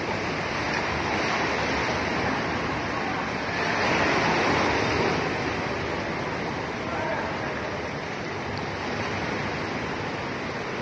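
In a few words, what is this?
wind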